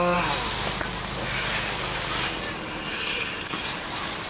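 Chainsaw running at full throttle, cutting through sea ice, stops about half a second in. After it cuts off there is only faint outdoor background with a few light knocks.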